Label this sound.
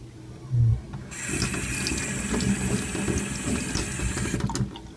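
water tap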